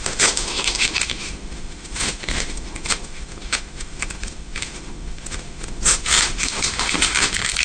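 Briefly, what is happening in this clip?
Adhesive tape being peeled off a rolled, paper-wrapped canvas in short rasping pulls, with paper crinkling and rustling as the roll is turned in the hands.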